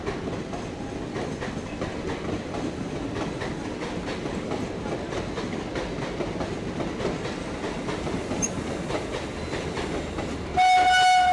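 ICF passenger coaches rolling past on the rails, a steady rumble with the clack of wheels over rail joints. A train horn gives a short blast right at the start and a loud blast of about a second some ten seconds in, and then the sound fades out near the end.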